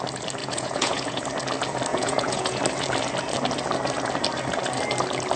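Chicken pieces cooking in oil and their own juices in a pan, bubbling and sizzling steadily with many small crackling pops.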